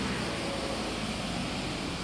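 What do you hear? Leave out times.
Street traffic: a steady low engine hum.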